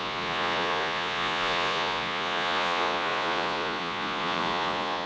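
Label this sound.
train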